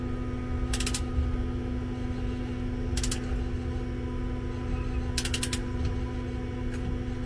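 Ratcheting torque wrench tightening a machine vise onto a tiny part held in soft jaws: four short bursts of ratchet clicks about two seconds apart, over a steady hum. The clamping force at the wrench's lowest 5 ft-lb setting is enough to crush the small part.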